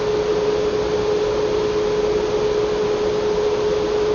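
A steady hum at one fixed pitch over a constant hiss, unchanging throughout, with no other sounds.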